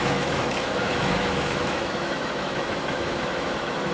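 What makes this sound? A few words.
motorcycle engine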